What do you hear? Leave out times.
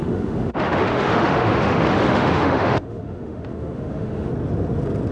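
Motorbike engine running steadily while riding.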